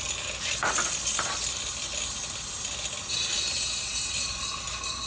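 Butane hissing as a can drains through a can tapper into a closed-loop extraction system held under vacuum, with a single sharp click about a second in. The hiss brightens a little past halfway.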